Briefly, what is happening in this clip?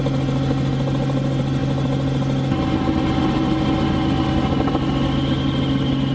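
Small helicopter in cruise flight heard from inside the cabin: a steady engine and rotor drone with several fixed tones, holding an even level throughout.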